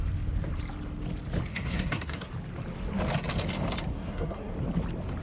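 Small fishing boat on the water: a steady low rumble with a faint hum, and wind on the microphone. Two brief hissing swells rise about two and three and a half seconds in.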